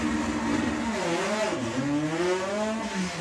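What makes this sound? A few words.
race car engine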